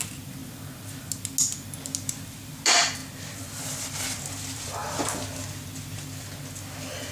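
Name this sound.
nose blowing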